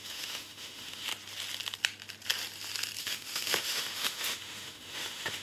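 Plastic bubble wrap crinkling and crackling as it is pulled off a book, with scattered sharp clicks, one louder about two seconds in.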